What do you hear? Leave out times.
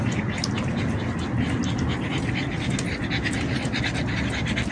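A pug panting faintly in quick, short breaths.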